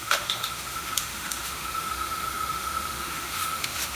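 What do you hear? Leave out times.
Scattered sharp plastic clicks and knocks as an aerosol spray-paint can and its clip-on plastic trigger-handle adapter are handled, over a steady high-pitched hum.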